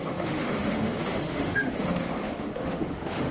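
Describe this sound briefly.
A train whistle sounds one steady note in several blasts.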